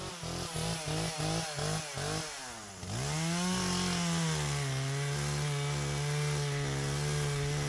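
Two-stroke chainsaw running, first revved in quick pulses about four a second. It then dips in pitch, climbs back and holds a high, steady run, and cuts off abruptly about a second before the end.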